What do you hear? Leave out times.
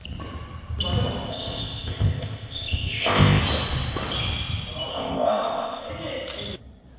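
Doubles badminton rallies: sharp racket strikes on the shuttlecock and quick footwork on the court, with players' voices calling out during and between points.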